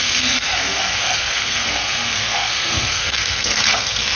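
Fried rice with chicken and vegetables sizzling steadily in hot oil in a black iron kadhai, with soy sauce freshly poured over it. About three seconds in, a metal spatula starts stirring and scraping through the rice, adding short scratchy strokes over the sizzle.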